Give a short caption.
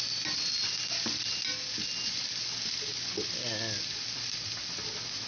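Chopped vegetables sautéing in hot oil in a pan, a steady sizzle. Irregular sharp clicks come from a utensil stirring against the pan.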